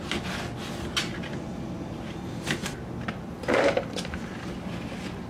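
Kitchen knife cutting zucchini on a plastic cutting board: a few scattered sharp taps, then a louder clatter about three and a half seconds in as the cut pieces are put into a plastic bowl.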